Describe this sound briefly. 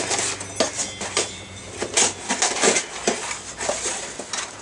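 A carpet knife scraping and clicking against a small cardboard box as it is cut open.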